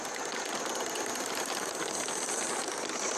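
Large-scale garden-railway model train running past, its wheels and running gear clattering on the track in a rapid, uneven stream of clicks over a steady high hiss.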